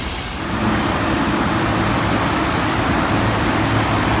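Electric regional train of Piano Ribassato double-deck coaches pushed by an E.464 electric locomotive, moving slowly along the platform toward the listener. It gives a steady low electrical hum that comes in about a second in and slowly grows louder.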